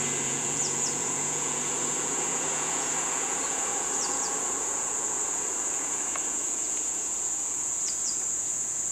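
Steady, high-pitched insect chorus, with pairs of short falling chirps a few times.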